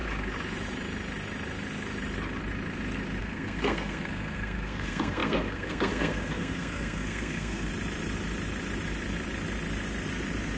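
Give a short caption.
JCB 3DX backhoe loader's diesel engine running steadily while digging, with a few short sharp knocks.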